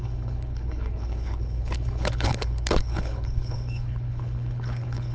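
Footsteps and phone-handling knocks over a steady low hum, with a cluster of louder knocks about two and a half seconds in.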